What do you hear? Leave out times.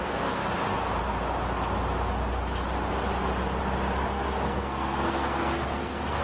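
Leyland Olympian double-decker bus under way, heard from inside: its diesel engine running with road noise.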